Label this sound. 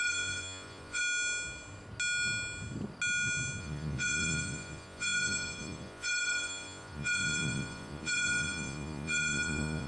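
crossing bell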